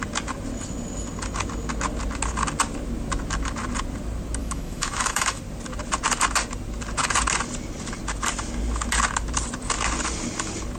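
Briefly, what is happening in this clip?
Dino Eye Nazarí, a custom Skewb/dino-type twisty puzzle, being turned by hand: its pieces make light, irregular clicks as the layers rotate.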